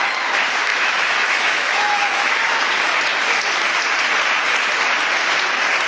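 Audience applauding steadily at the end of a magic trick.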